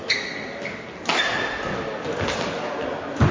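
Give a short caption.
A long badminton rally.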